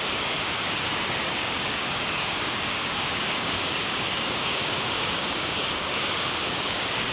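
Steady rushing of whitewater pouring through the gates of a small dam and churning in the pool below.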